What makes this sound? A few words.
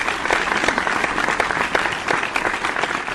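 applause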